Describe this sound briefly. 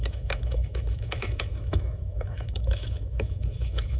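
Small scattered clicks and scratches of a precision screwdriver turning hinge screws into a MacBook Air's aluminium case, with gloved hands handling the laptop, over a steady low hum.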